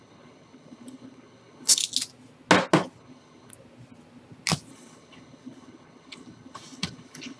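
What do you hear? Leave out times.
Trading cards and packs being handled on a table: scattered clicks and taps, brief rustling scrapes, and a few sharp knocks.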